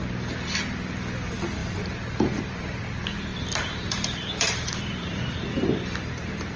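Close mouth sounds of eating a kebab wrap: a bite and chewing, with a quick run of sharp clicks about four seconds in and a couple of soft thumps, over a steady low hum.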